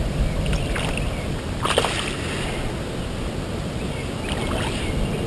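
Water sloshing and a low wind rumble around a kayak, with a few short splashes, the clearest about one and a half seconds in.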